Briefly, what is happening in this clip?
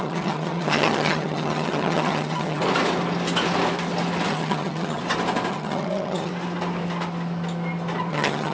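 Cab interior of a Škoda 15TrM trolleybus on the move.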